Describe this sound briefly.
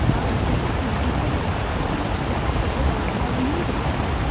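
Steady rain with a fine patter of droplets, recorded as the masking track of a subliminal.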